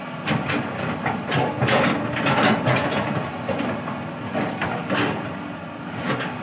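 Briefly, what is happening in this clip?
Sumitomo hydraulic excavator's diesel engine running steadily while the bucket digs and scrapes into soil, with irregular metallic clanks and scraping bursts.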